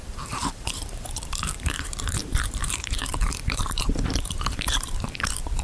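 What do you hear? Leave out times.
Close-miked chewing of a dense, fudgy wagashi (Japanese flower-shaped confection): soft sticky mouth sounds with many small sharp clicks, one after another.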